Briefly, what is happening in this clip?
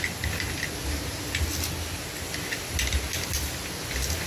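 Rope being pulled by hand through the sheaves of a pulley block, with scattered light clicks and rattles from the blocks.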